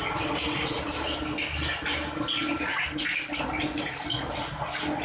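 Urad dal bhallas (lentil-batter fritters) deep-frying in hot oil: a steady sizzle with many scattered crackles and pops.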